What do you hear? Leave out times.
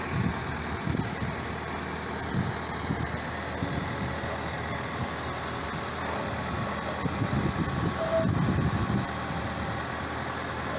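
Telehandler's diesel engine running slowly under light load as it tows a keelboat on a wheeled cradle.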